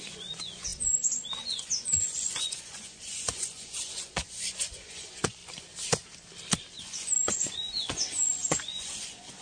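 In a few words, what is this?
footsteps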